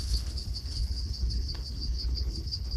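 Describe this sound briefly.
Steady high-pitched insect chorus with a fast, even pulse, over a low rumble. A few brief cracks or rustles break in.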